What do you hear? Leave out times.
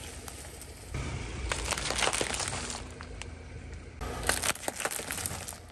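Car tyre rolling slowly over clear plastic cups packed with water beads, crushing them: repeated bursts of cracking plastic and popping beads, about five in all with short lulls between, over the low rumble of the car.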